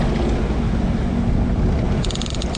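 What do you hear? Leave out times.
Jetski engine running at low, steady revs, with wind buffeting the microphone and water splashing against the hull in several brief hissing bursts.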